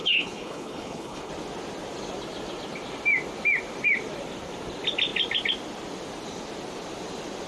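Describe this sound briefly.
Forest birds calling.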